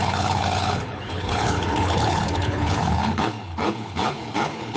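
Monster truck engine running loud, then from about three and a half seconds in revved in quick repeated blips, nearly three a second.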